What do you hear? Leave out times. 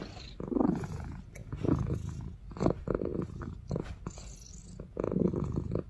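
Himalayan Persian cat purring quietly, the low rumble swelling and fading with each breath, with a few soft clicks.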